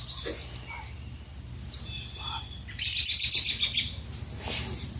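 A small bird chirping faintly: a quick run of short high chirps about three seconds in, lasting about a second.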